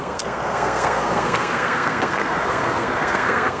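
A raw egg knocked against a frozen, snow-dusted ledge to crack it: two sharp taps right at the start, then faint clicks as the shell is pulled apart. Steady city traffic noise runs underneath and drops away shortly before the end.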